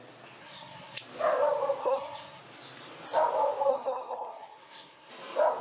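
A dog barking three times, each bark drawn out and about two seconds apart.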